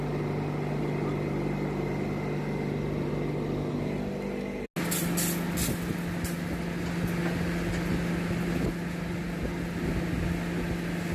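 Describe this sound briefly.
Fire engine's engine running steadily at high speed to drive its water pump while a hose plays onto a fire, with a constant hiss of spray over the drone.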